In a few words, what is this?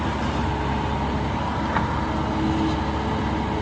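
diesel engine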